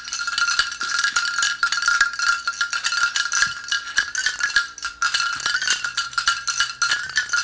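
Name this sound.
ringing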